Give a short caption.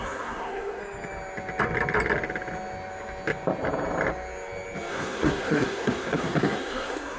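Electric hand mixer whipping egg whites in a bowl.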